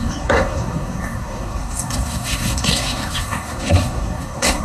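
Knife cutting into a slow-cooked bone-in spiral ham sitting in its juices: quiet cutting sounds with a few soft clicks, the sharpest about half a second in.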